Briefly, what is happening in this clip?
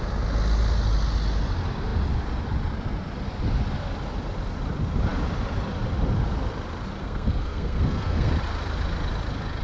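Street traffic.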